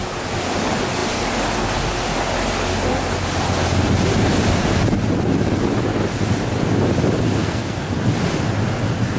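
Wind buffeting the microphone over the wash of sea water, with a low steady drone of an excursion boat's engine underneath; a little louder in the middle.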